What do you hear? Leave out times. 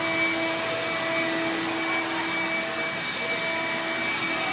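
A vacuum cleaner running steadily: a continuous rush of air with a motor whine over it, used to clean up.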